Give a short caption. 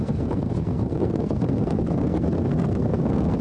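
Steady wind rushing over the microphone mixed with the low rumble of a vehicle on the highway.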